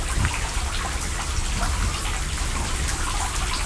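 Steady patter of dripping water, with many small scattered ticks over a low rumble.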